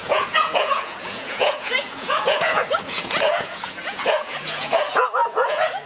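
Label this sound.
dog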